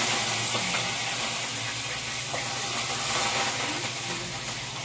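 Curry leaves and crushed garlic sizzling loudly in hot mustard oil in a kadai, the hiss easing slowly as the tempering settles.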